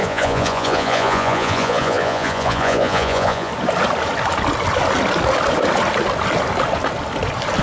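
Small sea waves lapping against shoreline rocks: a steady wash of water with many little splashes and trickles.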